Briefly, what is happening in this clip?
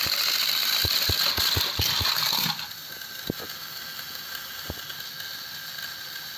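Small electric motors of battery-powered Plarail toy trains whirring with gear noise as the engines run along plastic track.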